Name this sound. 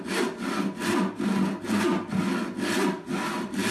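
handsaw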